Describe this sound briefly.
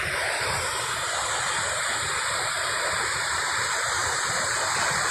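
Ocean surf breaking and washing up a sandy beach.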